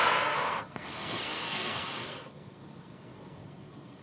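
A woman's breathing during a Pilates exercise: a loud, hissing breath through the mouth that stops under a second in, then a softer breath lasting about a second and a half, then near quiet.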